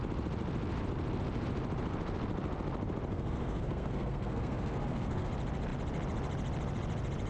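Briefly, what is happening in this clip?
Small helicopter in steady flight, heard from a camera mounted outside the cabin: a constant low rotor and engine drone mixed with a dense rush of wind noise.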